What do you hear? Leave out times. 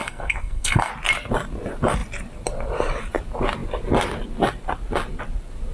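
Close-miked crunching and chewing of a mouthful of sesame seeds.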